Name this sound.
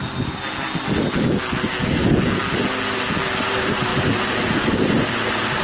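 drone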